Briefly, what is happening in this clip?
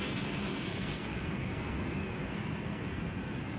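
ED4M electric multiple unit pulling out of the platform.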